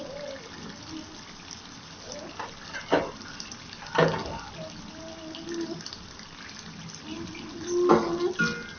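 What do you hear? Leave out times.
Beef trotters in thick masala sizzling in a wok on a gas flame, a steady hiss.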